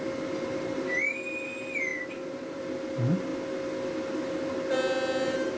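Leica HistoCore Pearl tissue processor playing its alarm sounds as a test through its speaker. A smooth beep of about a second comes about a second in. Near the end a shorter, harsher buzzing tone follows, over a steady hum.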